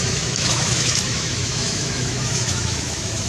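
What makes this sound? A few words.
vehicle engine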